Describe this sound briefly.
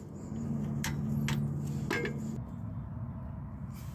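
Metal clicks and clinks of hand tools and bolts as a starter motor is bolted in and its wires are attached. There are a few separate sharp clicks.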